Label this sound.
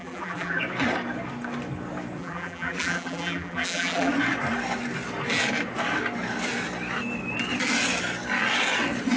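spoon stirring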